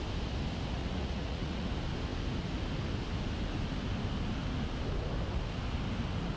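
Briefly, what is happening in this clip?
Loud, steady rush of wind over a helmet-mounted camera's microphone during wingsuit freefall, with a steady high whistle above it.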